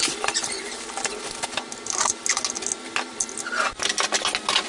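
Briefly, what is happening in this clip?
Bubble wrap crinkling and crackling as it is handled and pulled off glass bottles.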